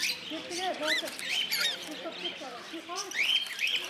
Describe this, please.
Soundscapes > Indoors
28/08/2025 - Tashkent, Uzbekistan Bird market on Tashkent bazaar Zoom H2N
market, birds, livestock